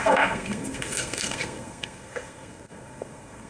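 Hands handling a laptop and pressing its keys: a cluster of short scrapes and taps, a few weaker ones about a second later, then it goes quiet apart from a faint click at the end.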